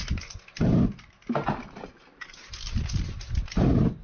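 Aerosol spray-paint can hissing, with handling knocks on the can and paper, and a loud thump about a second in. Just before the end comes a loud low whoosh as the sprayed paint on the sheet catches fire.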